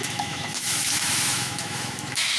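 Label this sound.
hammer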